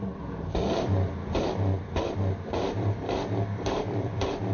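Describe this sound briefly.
Ford F-150's 5.4-litre V8 exhaust heard right at the tailpipe, revved again and again in short blips with the revs rising and falling each time.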